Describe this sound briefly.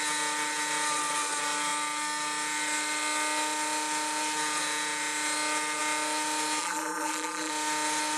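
Nishigaki 'Dori-ken' electric drill sharpener running, its grindstone (set for a 118-degree point) grinding a drill bit held in the chuck: a steady motor whine over a grinding hiss.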